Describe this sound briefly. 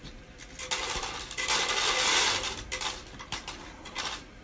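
Automatic pet feeder dispensing dry kibble into its tray.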